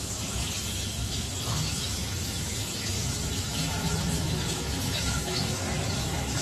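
Water running steadily from a kitchen tap into a stainless steel sink, a constant hiss.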